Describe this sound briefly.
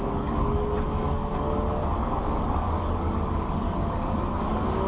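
Nissan Skyline drift car's engine revving hard, its pitch climbing and dropping again and again through the slides, heard from inside the cabin.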